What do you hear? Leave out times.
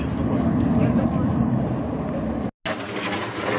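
Outdoor street noise: a steady low engine rumble with indistinct voices.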